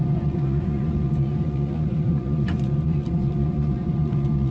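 Jet airliner engines running steadily, heard from inside the passenger cabin: a constant low drone with several steady whining tones over it, and a faint click or two.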